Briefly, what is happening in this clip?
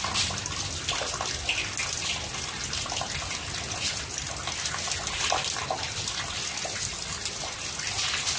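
Rainwater running off a terrace and splashing steadily onto wet ground in light rain, with many small drips scattered through it.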